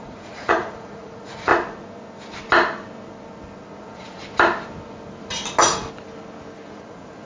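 Apple slices being cut and set one by one into a sugared metal tart tin: about half a dozen short, sharp knocks spaced roughly a second apart, the last two close together about five and a half seconds in.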